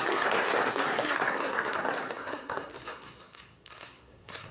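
Applause from a roomful of people: steady clapping that dies away a little past halfway, with a few last scattered claps near the end.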